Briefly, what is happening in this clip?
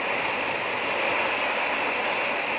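Steady rush of wind and road noise from a motorcycle cruising at road speed, picked up by a camera mounted on the bike.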